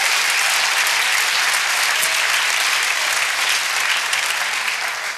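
Studio audience applauding steadily, dying away near the end.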